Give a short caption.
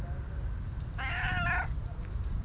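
Tabby cat meowing.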